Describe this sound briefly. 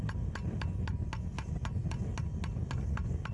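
Hose-fed gas torch running steadily on a sheet-metal strip clamped on a metal form.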